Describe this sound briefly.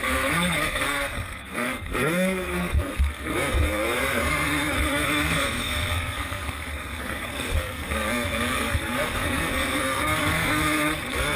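Motocross bike engine revving up and easing off again and again as it is ridden round a dirt track, picked up by a helmet-mounted camera, with a few sharp knocks.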